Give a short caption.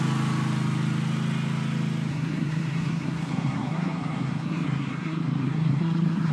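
Hustler Super Z zero-turn mower's engine running steadily at full speed on a timed run. It grows louder as the mower approaches.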